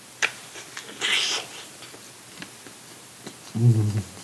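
Biting into and chewing a crisp apple: a sharp crack, then a short crunch about a second in. Near the end comes a brief low hummed "mm", the loudest sound.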